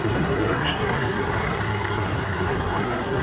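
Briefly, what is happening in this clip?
Supermarine Spitfire's V12 piston engine running at low power as the fighter taxis on the ground, a steady drone.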